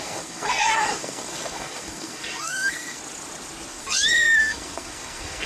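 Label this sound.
kitten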